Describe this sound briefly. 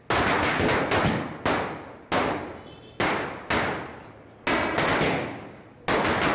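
Gnanavel Fireworks 5000-wala blue-tube firecracker chain bursting.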